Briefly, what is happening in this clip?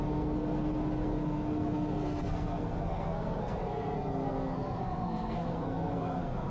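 Interior of a 2002 Mercedes-Benz O 530 G Citaro articulated bus on the move: diesel engine and Voith automatic gearbox running.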